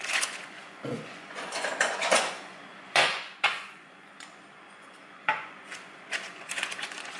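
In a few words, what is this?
plastic bag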